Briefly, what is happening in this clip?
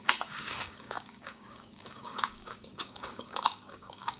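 Close-miked eating of a shawarma roll.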